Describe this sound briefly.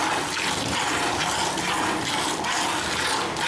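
Cow being milked by hand: streams of milk squirting into a steel pail part-full of milk in a quick, steady rhythm.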